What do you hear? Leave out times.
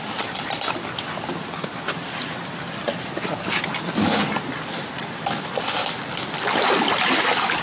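White domestic ducks quacking now and then on the water, with scattered splashes and small clicks of water.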